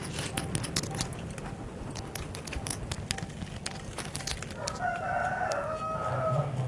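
Dry red soil crumbled and rubbed between the hands, a run of small gritty clicks and crackles. About five seconds in, a rooster crows once, lasting about two seconds.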